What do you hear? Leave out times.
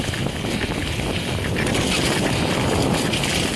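Mountain bike riding down a rocky dirt trail: tyres rolling over dirt and stones, with scattered clicks and knocks from the bike jolting over the rough ground.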